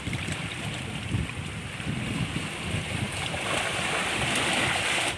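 Wind buffeting the microphone over shallow seawater lapping against rocks, with a louder rush of splashing water from about four seconds in that cuts off suddenly.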